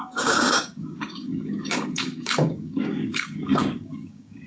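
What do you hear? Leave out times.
Close-miked eating of spicy instant noodles.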